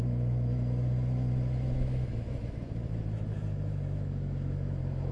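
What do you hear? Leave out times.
Sport motorcycle engine running at low speed in slow traffic.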